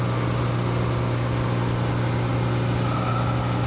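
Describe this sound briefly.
Aquarium equipment running: a steady low electric hum with an even hiss of air and water, from air pumps driving sponge filters.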